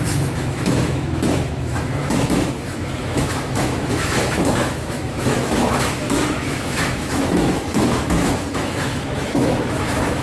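Padded boxing gloves landing on gloves, arms and headgear during sparring: about a dozen irregular punch impacts, some in quick pairs.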